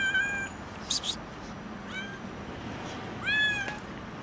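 Skinny stray kitten meowing loudly from hunger: three meows, a short one about two seconds in and a longer one that rises and falls about three and a half seconds in. Two brief high hissy noises come about a second in.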